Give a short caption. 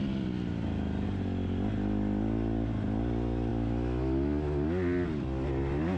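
Honda CRF150R dirt bike's single-cylinder four-stroke engine, heard from the rider's seat, revving up and dropping back again and again as the rider opens and closes the throttle and shifts gears.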